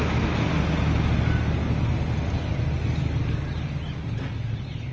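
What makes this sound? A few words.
traffic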